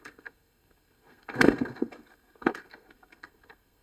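Two hard strokes on a dirt bike's kickstarter, about a second apart, each a loud clunk; the engine does not fire.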